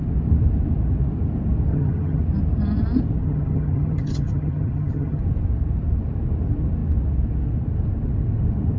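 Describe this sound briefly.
Steady low road and engine noise of a car cruising at highway speed, heard from inside the cabin.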